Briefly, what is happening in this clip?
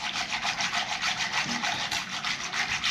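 A wire whisk is spun rapidly between the palms in a steel bowl of malai and water, giving a fast, scratchy swishing and rattling. This is cream being churned to separate the butter.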